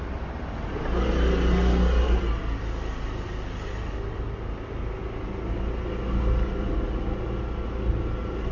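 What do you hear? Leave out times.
Road traffic on a city street.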